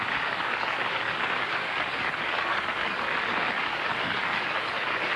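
Studio audience applauding, a steady dense clapping that holds at an even level throughout.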